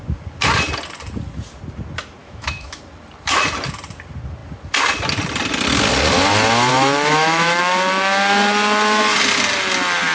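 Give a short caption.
Irregular clanks and knocks.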